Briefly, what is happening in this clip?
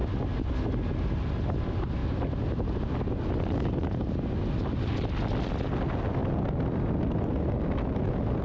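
Loud, steady wind buffeting the microphone of a moving motorcycle, with the rumble of the ride underneath.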